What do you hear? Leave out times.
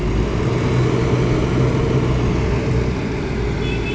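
Diesel engine of concrete-pouring machinery running steadily: an even, unbroken mechanical drone.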